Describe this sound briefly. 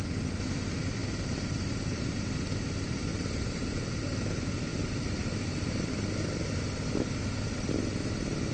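Royal Enfield Super Meteor 650's 648 cc parallel-twin engine running steadily at cruising speed, heard from the rider's seat, among a convoy of other motorcycles.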